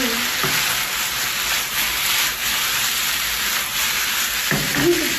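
Chicken pieces with onion, garlic and bell pepper sizzling in a nonstick wok: a steady frying hiss while the pan is sautéed and tossed. A single knock comes near the end.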